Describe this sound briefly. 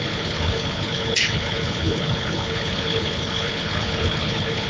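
Fire truck engine idling steadily.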